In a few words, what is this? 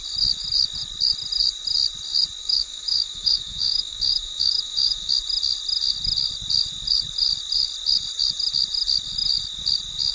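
cricket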